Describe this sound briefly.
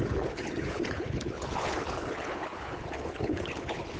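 Wind buffeting the phone's microphone.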